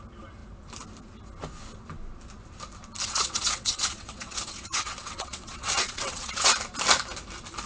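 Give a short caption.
A foil trading-card pack being torn open and crinkled by gloved hands.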